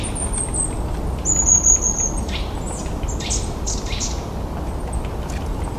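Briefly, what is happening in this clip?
Outdoor ambience with small birds chirping.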